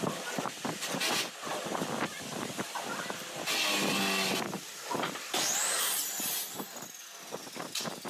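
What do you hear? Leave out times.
Workshop handling sounds.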